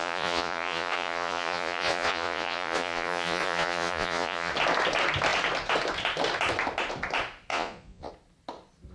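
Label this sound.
applause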